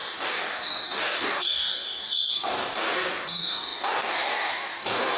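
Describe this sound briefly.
Squash rally.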